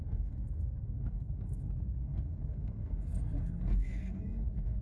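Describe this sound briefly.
Steady low engine and road rumble heard inside a moving car's cabin, with a few brief clicks and rattles now and then.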